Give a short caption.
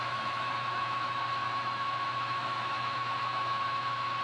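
Metal lathe running, spinning a Honda motorcycle crankcase clamped in its chuck as the case is bored out for a larger cylinder. It makes a steady high whine over a constant mechanical hum.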